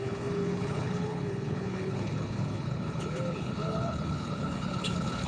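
A motor vehicle's engine running steadily at low revs, a small pickup truck on the road.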